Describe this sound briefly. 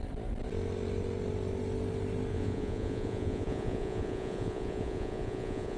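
Yamaha Vega Force Fi 115 underbone motorcycle's small single-cylinder four-stroke engine running at road speed, heard from the rider's seat, with wind rush.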